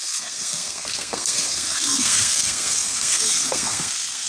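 African elephants browsing on a thorny bush close by: leaves rustling and twigs snapping, with a sharp crack about a second in and another near three and a half seconds in.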